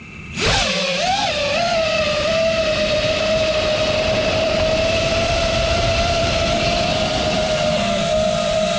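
FPV racing quadcopter's brushless motors and propellers spinning up suddenly about half a second in. The pitch wavers briefly as it lifts off, then settles into a steady high whine in flight.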